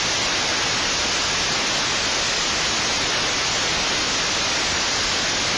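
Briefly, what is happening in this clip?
Loud, even static hiss like white noise, unchanging in level and with no other sound in it.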